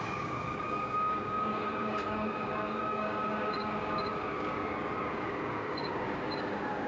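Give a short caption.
An emergency vehicle's siren wailing in slow rising and falling sweeps over street noise. The sound jumps abruptly a few times.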